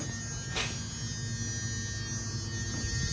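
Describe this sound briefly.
12-valve Cummins 5.9 L inline-six diesel idling steadily just after a cold start, with a few sharp clicks on top.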